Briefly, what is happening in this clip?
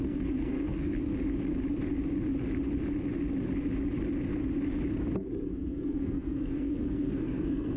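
Mountain bike ridden on a gravel road, heard from a camera mounted on the bike: a steady, loud rush of wind on the microphone mixed with the rumble of knobby tyres on gravel.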